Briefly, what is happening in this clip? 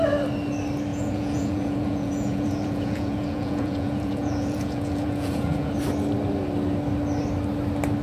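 A steady low hum over outdoor background noise.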